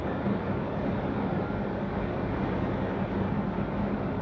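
Steady drone of heavy machinery: an even hum with a rushing noise over it, unchanging throughout.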